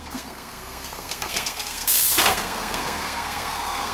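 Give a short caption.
Brand-new natural-gas Peterbilt 320 automated side-loader garbage truck collecting curbside carts. The engine runs under repeated clanks and bangs as the hydraulic arm grabs, dumps and sets down the carts, with several bursts of air hiss.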